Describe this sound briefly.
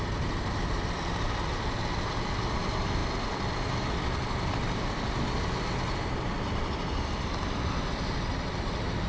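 Aprilia Tuono V4 1100 motorcycle's V4 engine running steadily while the bike is ridden, with the rush of riding noise.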